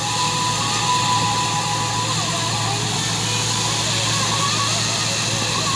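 Massey Ferguson 385 tractor's four-cylinder diesel engine running steadily under load in second gear, together with the clatter and rush of the tractor-driven wheat chopper it is pulling and powering. A thin steady whine sits over the engine note.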